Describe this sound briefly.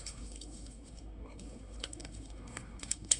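Steel link bracelet of a Pagani Design chronograph watch jingling and clicking faintly as it is wrapped around a wrist and fastened.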